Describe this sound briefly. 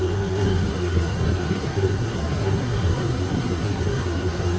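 Steady low rumble and hiss of Airbus A320 cockpit noise in a flight simulator on autopilot approach with the gear down, holding level with no change.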